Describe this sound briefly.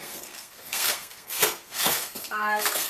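Plastic packaging rustling and crinkling as scooter bars are unwrapped by hand. Three short voiced sounds come in between.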